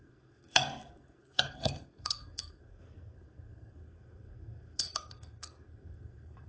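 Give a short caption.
Metal spoon and tongs clinking and scraping against a ceramic bowl and a stainless steel serving tray as cooked chicken pieces are moved.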